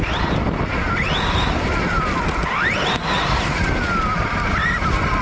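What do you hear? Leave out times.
Brushless electric motor of a Losi Lasernut U4 RC truck whining in several sweeps that rise and fall in pitch as the throttle is worked. Underneath runs a constant low rumble from the truck bouncing over rough grass.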